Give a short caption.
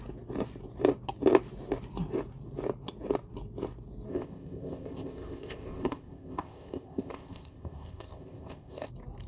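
Biting and chewing pieces of an unglazed terracotta clay cup: sharp crunches and crackles in quick runs.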